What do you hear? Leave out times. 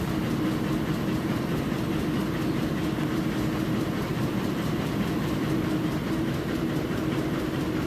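Steady drone of running machinery, with a low hum running through it.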